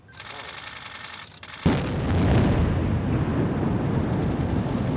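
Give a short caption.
Implosion of a concrete cooling tower.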